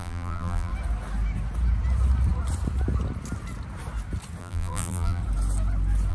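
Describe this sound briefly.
A flock of Canada geese honking, many short calls overlapping throughout, over a low rumble.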